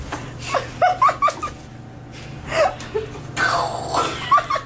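Young women's playful wordless vocalising: short sliding whoops, squeals and laughs, over a steady low hum. About three and a half seconds in, a loud rustling scrape comes as the phone brushes against a jacket.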